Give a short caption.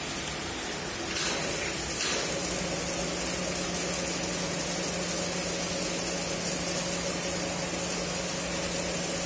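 Gas carburizing furnace running: a steady rushing noise with a hum.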